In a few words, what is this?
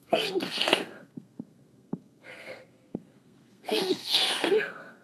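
sneeze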